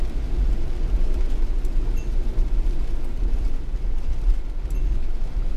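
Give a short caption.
Steady low rumble of a camper van's engine and tyres on a wet road, heard from inside the cabin while driving along.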